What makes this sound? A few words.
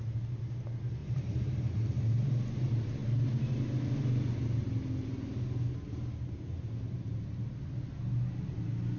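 rumble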